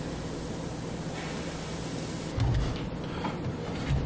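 Steady kitchen hiss and low hum. About two-thirds through, a dull knock and a few light clicks and clatter as kitchen things are handled.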